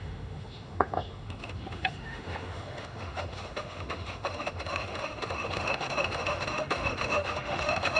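Wooden pestle grinding and stirring wet chili, garlic, sugar and fish sauce paste in a wooden mortar: fast, rough rubbing that grows louder through the second half, after a couple of knocks of the pestle near the start.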